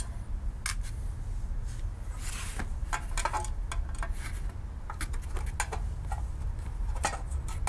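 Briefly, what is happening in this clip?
Scattered light metallic clicks and clinks of a hand tool working on the bolts of a short-shifter box, with a few sharper knocks.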